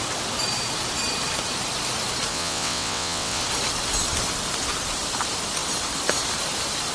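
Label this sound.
rain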